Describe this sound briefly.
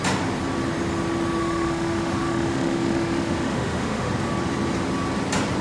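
Steady mechanical hum of a running full-automatic horizontal hay baler plant.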